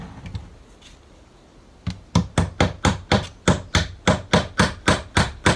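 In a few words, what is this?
hammer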